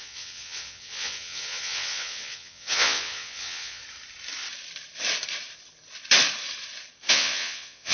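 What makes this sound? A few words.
cracking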